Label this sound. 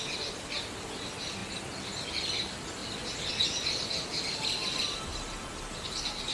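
animal calls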